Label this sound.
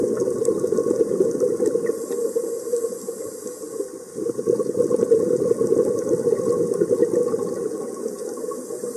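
scuba bubbles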